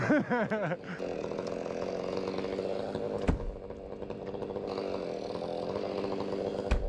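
Chainsaw running at a steady speed, with two heavy thumps about three and a half seconds apart.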